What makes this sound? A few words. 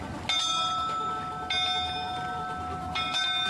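chimes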